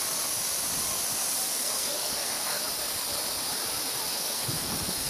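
Waterfall pouring into a pool, a steady, even rush of falling water.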